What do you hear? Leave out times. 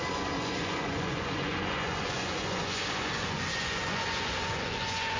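Airbus A320neo's CFM LEAP-1A turbofans spooling up to takeoff thrust.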